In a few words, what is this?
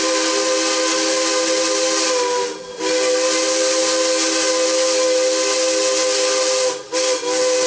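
steam whistle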